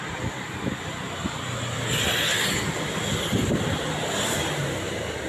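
A vehicle horn toots once, briefly, at the start, then steady traffic and engine noise from riding along a city road in an open auto-rickshaw.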